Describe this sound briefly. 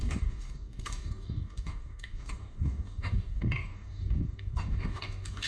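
A razor knife cuts and pries at the rubber boot on a CV axle joint clamped in a vise, giving irregular scrapes, clicks and knocks of handling.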